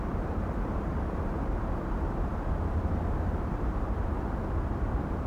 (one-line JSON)
{"title": "Bismarckstr., Cologne, Germany - railroad embankment, passing trains", "date": "2012-12-04 22:00:00", "description": "the whole area is dominated by the sound of trains, freight trains and their echoes can be heard all night, in the streets and backyards.\n(Sony PCM D50)", "latitude": "50.94", "longitude": "6.93", "altitude": "56", "timezone": "Europe/Berlin"}